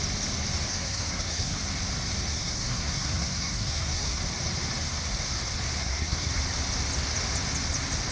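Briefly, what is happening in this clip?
Park fountain's water jets and sprays splashing into the basin in a steady hiss.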